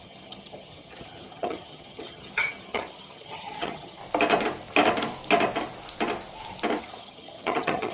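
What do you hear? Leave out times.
Cashew nuts frying in ghee in a metal kadai with a faint steady sizzle.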